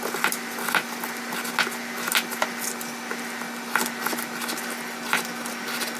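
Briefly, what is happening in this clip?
Kitchen knife chopping through raw butternut squash onto a plastic cutting board.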